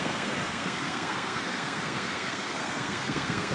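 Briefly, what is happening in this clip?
Tuolumne River whitewater rushing down a steep granite chute at the top of Waterwheel Falls, a steady full roar of water.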